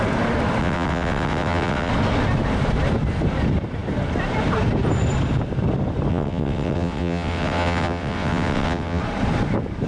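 Street ambience of passing car traffic, a continuous uneven low rumble, with wind buffeting the microphone.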